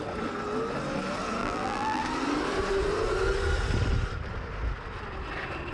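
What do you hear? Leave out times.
Sur-Ron electric dirt bike, upgraded to 72 volts, ridden fast.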